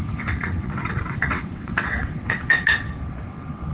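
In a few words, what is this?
squirrel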